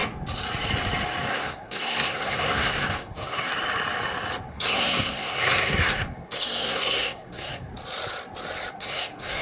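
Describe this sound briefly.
Wood lathe spinning a spindle while a hand-held turning tool shears into it, a dense hissing cut over the lathe's steady hum.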